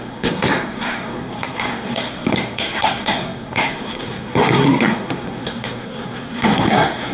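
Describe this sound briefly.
Clinks and taps of metal and plastic as ground coffee is tipped from a plastic container through a dosing funnel into an espresso portafilter.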